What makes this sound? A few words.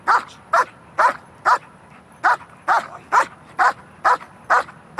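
dog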